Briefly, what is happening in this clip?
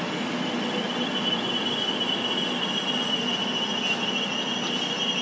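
LNER InterCity 225 train of Mk4 coaches rolling slowly through the station.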